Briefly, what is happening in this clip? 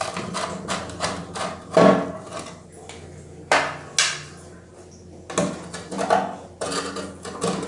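Irregular clicks, knocks and scraping of hands and a small tool handling the plastic housing and blower wheel of a ceiling exhaust fan, with several louder knocks scattered through.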